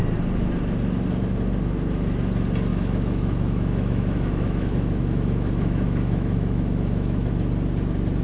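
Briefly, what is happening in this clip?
Car engine idling, heard from inside the cabin as a steady low hum.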